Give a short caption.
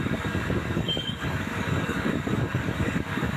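CNC turret lathe turning a steel NPT thread plug under flood coolant: a steady rush of coolant spray over the running machine and cut.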